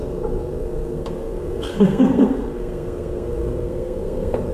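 Homemade NASA-design diaphragm Stirling engine running on the heat of a hot plate, its diaphragm and displacer shaking in a steady, rapid buzzing hum.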